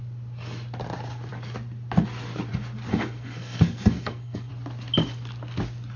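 Cardboard shipping box and a paper-wrapped shoe box being handled: scattered light knocks, scrapes and paper rustle as the shoe box is gripped and lifted out of the carton, with one short squeak about four and a half seconds in. A steady low hum runs underneath.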